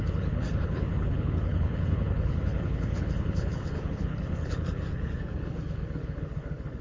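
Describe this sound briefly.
Motorcycle engine running while riding.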